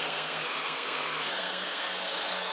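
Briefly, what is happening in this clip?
Steady whooshing background noise like a running electric fan.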